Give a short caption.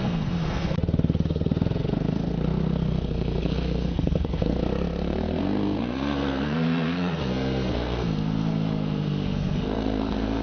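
Dirt bike engine running while being ridden.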